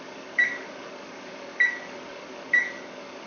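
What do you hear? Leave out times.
Oven control panel beeping as its keypad is pressed to set the baking timer.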